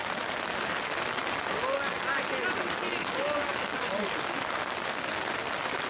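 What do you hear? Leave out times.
Steady hiss of background noise on the open pitch.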